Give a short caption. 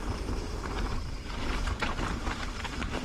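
Mountain bike descending a dirt trail at speed: steady rough noise of tyres rolling over dirt and gravel, with scattered clicks and rattles from the bike.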